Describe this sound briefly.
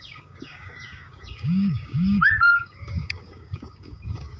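A herd of goats with a few short bleats, over a steady high-pitched insect buzz.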